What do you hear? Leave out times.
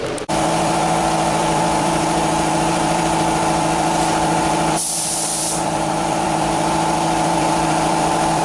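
Gravity-feed automotive paint spray gun hissing as it lays a control coat of candy base colour on a car's hood, over a steady machine hum.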